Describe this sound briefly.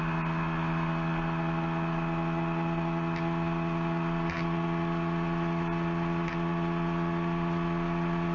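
KTM RC 390's single-cylinder engine at full throttle near top speed, with steady wind rush.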